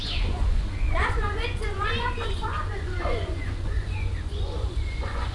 cologne, friedenspark, construction playground
soundmap nrw: social ambiences/ listen to the people in & outdoor topographic field recordings